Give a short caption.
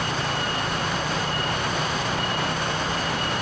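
Insects buzzing steadily: a high, even whine over a low hum that stays unchanged throughout.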